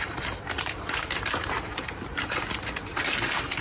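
Metallised foil packaging bag crinkling and crackling as it is pulled out of a cardboard box, the box rustling along with it: dense, irregular crackle throughout.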